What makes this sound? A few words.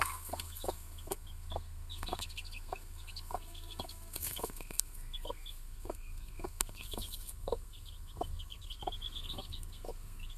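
chicken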